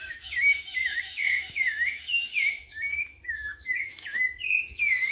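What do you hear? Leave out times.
A sabiá thrush singing two bouts of quick, warbling whistled phrases.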